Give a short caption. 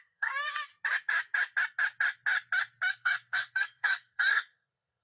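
Red junglefowl rooster calling loudly.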